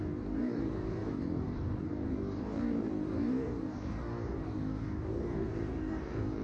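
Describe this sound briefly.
Dirt bike engine running hard while riding, its pitch rising and falling again and again as the throttle is worked and gears change.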